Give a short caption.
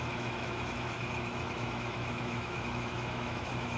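Steady hum of the glove box's running machinery, a motor-driven blower or pump.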